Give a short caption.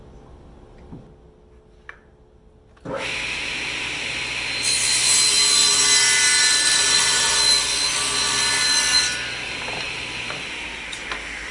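A few light clacks of small wood pieces set on a table saw's cast-iron top.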